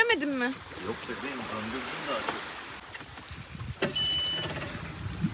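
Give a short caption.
Small open motorboat on the water.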